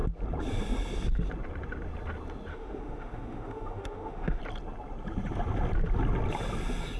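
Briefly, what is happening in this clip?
Scuba regulator breathing underwater.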